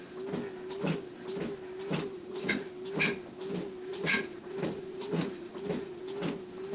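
Treadmill running at a walking pace on an incline: a steady motor hum that dips and wavers with every step, and footfalls on the belt about twice a second, two of them louder near the middle.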